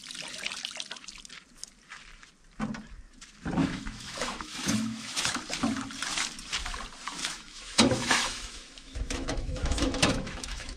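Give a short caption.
Water pouring from a plastic watering can over hands and splashing into a cement-smeared wheelbarrow.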